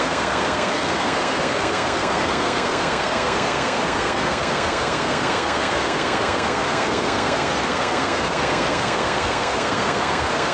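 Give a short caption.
Fast river water rushing steadily over rocks in shallow riffles: an even, unbroken rush.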